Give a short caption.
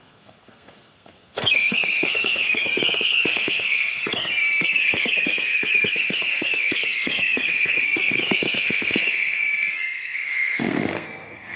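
A firework cake (a 259-shot, 30 mm compound battery) firing.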